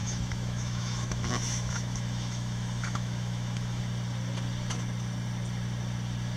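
Steady low electrical hum of a running reef aquarium's pumps and fans, with a few faint clicks.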